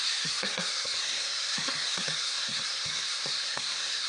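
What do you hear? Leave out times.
Diced onions and bell peppers sizzling steadily in hot oil in a metal pot as they are stirred with a wooden spoon, with scattered light knocks of the stirring.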